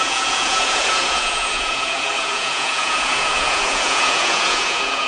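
Washington Metro subway train pulling into a station platform and rolling past, with steady high-pitched tones over the noise of the cars, a little louder in the middle.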